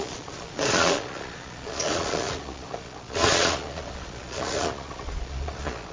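Saddle-stitching thread drawn by hand through the stitch holes of a leather saddle seat, about four pulls a little over a second apart, each a short noisy swish, with fainter ones near the end.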